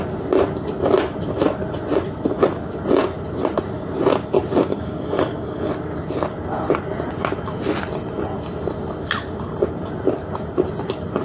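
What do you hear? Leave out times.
A fired terracotta clay pot being bitten and chewed: sharp crunches and crackles of the brittle clay breaking between the teeth.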